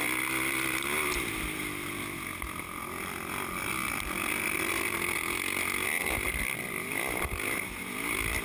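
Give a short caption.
Honda TRX450R quad's single-cylinder four-stroke engine racing at full throttle.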